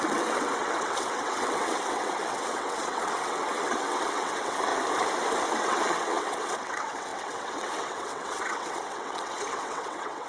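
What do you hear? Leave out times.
A steady rushing, stream-like noise that slowly swells and eases, with faint crackles running through it.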